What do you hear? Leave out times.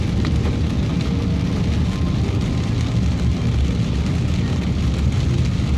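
Steady in-cabin rumble of a car driving through rain: engine and tyres on a wet road, with rain hitting the car and windshield, heard from inside.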